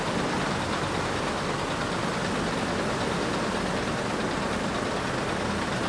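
Daewoo BH115 bus's rear-mounted diesel engine idling steadily.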